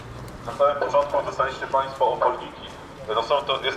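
A man's voice shouting a slogan in short, evenly spaced syllables, in two phrases with a pause of about a second between them, over the low background noise of a marching crowd.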